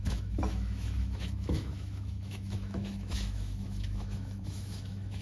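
Hands kneading soft, risen paska yeast dough into flour on a table: soft rubbing and patting with a few dull thumps, the loudest about one and a half seconds in, over a steady low hum.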